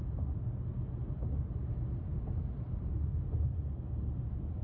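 Steady low rumble of road and wind noise from a car driving at motorway speed, cutting in abruptly after silence.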